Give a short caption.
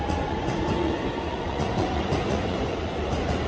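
Keisei 3000-series electric train pulling out.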